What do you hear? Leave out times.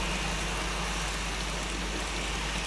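N gauge model trains running around the layout: a steady whirring rush of small motors and wheels on the rails, with a low steady hum underneath.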